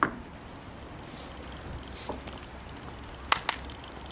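Outdoor seaside ambience: a steady low rumble with faint high bird chirps and a short call just after the start. Two sharp clicks close together come about a second before the end.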